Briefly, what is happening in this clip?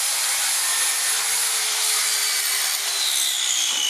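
Circular saw mounted on a CNC router gantry, its motor running loud with a steady whine as the blade cuts through a white board.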